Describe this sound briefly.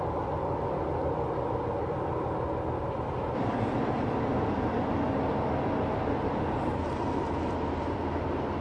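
Bulk carrier's engine droning steadily as the ship passes.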